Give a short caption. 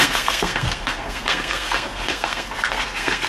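Rustling and crinkling of a bag being handled and pulled open by hand: irregular small crackles throughout.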